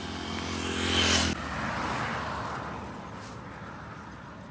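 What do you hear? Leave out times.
A road vehicle on a highway approaching and passing close.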